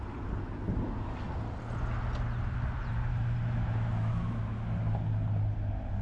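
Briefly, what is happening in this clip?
City street traffic.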